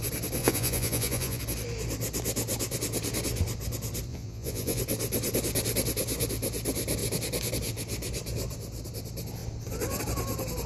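Colored pencil shading fast on paper: quick back-and-forth scratchy strokes, many a second, in four runs broken by brief pauses, stopping suddenly near the end.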